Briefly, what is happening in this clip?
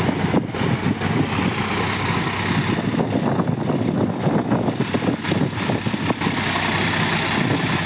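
Farm tractor's diesel engine running steadily as it pulls a rear-mounted rotary tiller through a flooded, muddy field.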